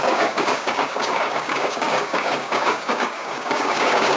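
Takeout food packaging being handled and opened at close range: a rapid, irregular crinkling and crackling of plastic.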